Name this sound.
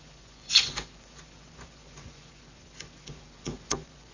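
woodpecker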